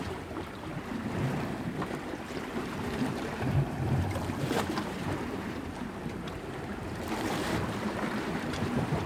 On the beach, Hiddensee - water between rocks at night. [I used the Hi-MD-recorder Sony MZ-NH900 with external microphone Beyerdynamic MCE 82]
Insel Hiddensee, Germany, 16 October, ~22:00